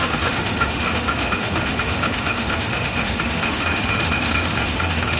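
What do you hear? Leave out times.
Small low-temperature-difference Stirling engine running fast, its piston and linkage ticking rapidly and evenly with each turn of the flywheel. It is driven by liquid nitrogen in the cup beneath and hot water on the top plate.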